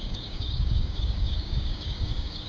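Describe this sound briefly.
Baby robins in the nest begging for food: a rapid, continuous stream of high, thin chirps.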